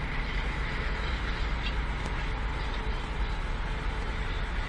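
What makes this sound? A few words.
diesel locomotive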